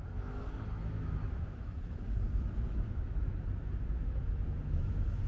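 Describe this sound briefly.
City road traffic.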